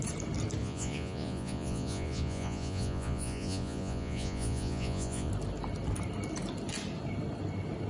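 Vinegar poured from a plastic bottle into a stainless steel pot of fish and vegetables: a faint trickle and dripping onto the ingredients, with a brief click about six and a half seconds in.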